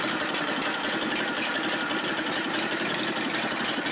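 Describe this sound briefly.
1947 Harley-Davidson Knucklehead V-twin engine with a Weber carburetor, idling steadily.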